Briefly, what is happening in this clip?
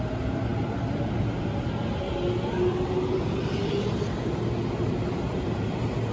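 Tobu 50090-series electric train pulling away from a standstill, over the steady rumble of its running gear.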